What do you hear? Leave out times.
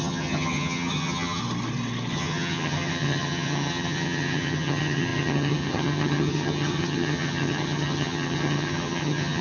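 Kitchen sink food waste crusher (disposer) running with a steady motor hum, grinding scraps as tap water flushes them through. Ground-up slurry pours from its outlet pipe into the drain.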